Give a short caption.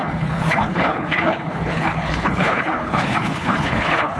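Excavator's diesel engine running steadily under load while its bucket crushes and breaks up a wrecked white hull and debris, with repeated irregular cracking and crunching.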